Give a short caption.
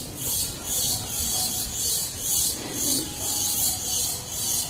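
Cicadas singing: a faint, high, rasping buzz that pulses steadily.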